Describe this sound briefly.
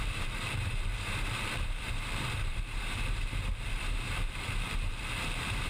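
Performance powerboat running steadily at speed: a constant engine drone mixed with rushing wind and water noise on a deck-mounted camera, with no change in pace.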